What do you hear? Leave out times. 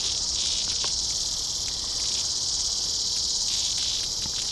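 Cicadas buzzing: a continuous high-pitched drone that swells and fades a little.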